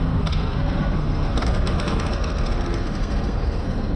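Outdoor harbour ambience with a steady low rumble like wind buffeting the microphone. About halfway through there is a run of quick, evenly spaced light ticks lasting a little over a second.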